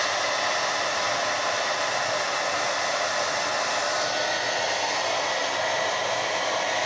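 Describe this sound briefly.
Handheld hair dryer blowing steadily, drying a mustache, its hiss shifting slightly now and then as it is moved about.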